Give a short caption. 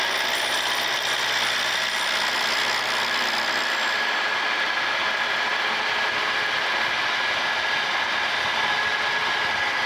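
Milling machine spindle driving an end mill through a steel table saw arbor as the table feeds it across, cutting a wrench flat: a steady machine whine with a steady cutting noise.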